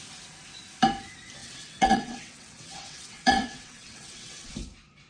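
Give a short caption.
Kitchen tap running into a stainless-steel sink while a wooden cutting board is washed.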